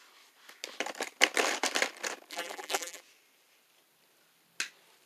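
Marker drawing quickly back and forth on a sheet of paper, a fast run of short scratchy strokes tracing a zigzag for about two seconds. A single sharp tap comes near the end.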